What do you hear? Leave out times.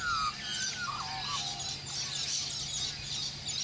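Wild birds chirping and calling from the trees, many short chirps with a lower falling call in between, over a steady high-pitched drone.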